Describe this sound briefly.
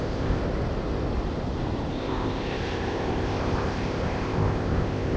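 Ocean surf breaking and washing up a sandy beach as a steady rushing noise, with wind buffeting the microphone.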